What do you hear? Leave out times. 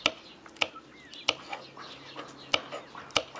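Kitchen knife chopping green chili peppers on a wooden cutting board: sharp taps at an uneven pace, coming in bursts, with chickens clucking in the background.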